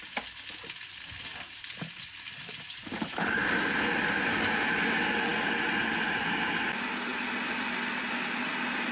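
Electric food processor running steadily after starting about three seconds in, its blade chopping boiled carrots into mash. Before it starts, a few light clicks as the plastic lid and pusher are handled.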